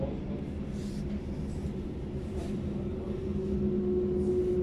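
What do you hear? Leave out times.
Regional electric train running and coming into a station, heard inside the carriage.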